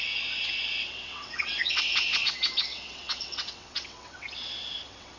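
Red-winged blackbird singing: several short, dense trilling phrases with sharp clicking call notes among them, stopping about half a second before the end.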